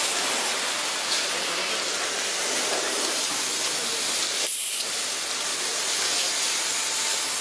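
Water jets of an automatic train washing plant spraying a train: a steady hiss that drops out briefly about four and a half seconds in.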